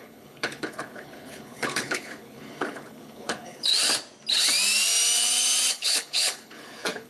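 Cordless drill-driver backing screws out of the oven's sheet-metal blower bracket. A few handling clicks and a brief burst come first. Then, past the middle, the motor runs for about a second and a half with a whine that rises as it speeds up, followed by two short bursts.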